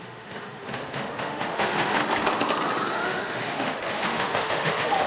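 Hard plastic wheels of a toddler's ride-on toy car clattering over a tile floor as it is pushed along fast, a rapid rattle of about ten clicks a second that builds up about half a second in.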